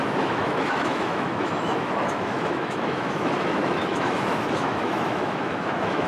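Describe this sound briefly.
Empty steel coal hopper cars rolling past, a steady rumble and clatter of wheels on the rails with a few sharp clanks.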